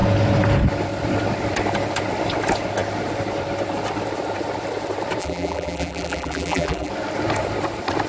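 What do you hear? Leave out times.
Scattered small metallic clicks and taps from a hand screwdriver and small screws as the screws holding a satellite receiver's circuit board are taken out, over a steady low hum.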